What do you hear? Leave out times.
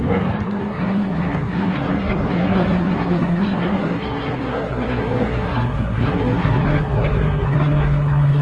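Propeller engines of a B-25 Mitchell WWII bomber, its twin radial engines, droning as it flies overhead.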